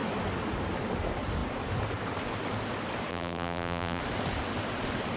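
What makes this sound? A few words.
stream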